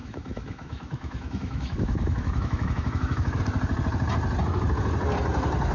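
Old Eicher tractor's diesel engine chugging with a fast, steady beat under load as it pulls a heavily loaded sugarcane trolley, growing louder as it draws near about halfway through. A few sharp knocks come through on top.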